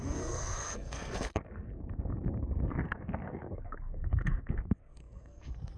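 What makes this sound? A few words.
water splashing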